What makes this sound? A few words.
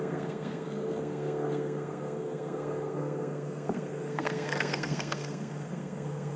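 trolling motor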